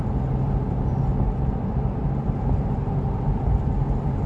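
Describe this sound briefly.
A car's engine and road hum heard inside the cabin.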